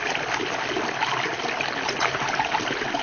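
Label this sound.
river water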